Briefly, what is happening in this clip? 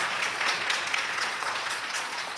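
Audience applauding.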